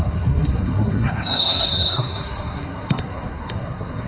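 Outdoor football match sound: players' distant shouts over a low rumble of wind on the microphone, a short steady high whistle about one and a half seconds in, and a single sharp knock just after three seconds.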